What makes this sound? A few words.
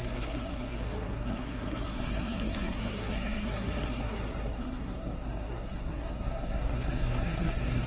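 truck engine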